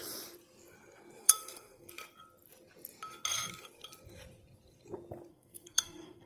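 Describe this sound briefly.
A metal spoon clinking now and then against a ceramic soup bowl, with chewing of noodle soup and crunchy raw onion in between.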